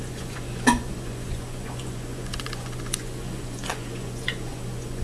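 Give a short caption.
Small eating and drinking sounds at a table: a handful of sharp clicks and ticks spread through.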